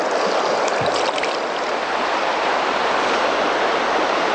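Steady rush of a large, fast-flowing river, heard close to the water surface.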